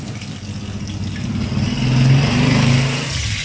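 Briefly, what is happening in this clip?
Boneless milkfish (bangus) frying in hot oil in a wok, sizzling steadily, with a low hum underneath. The sizzle starts abruptly a moment in.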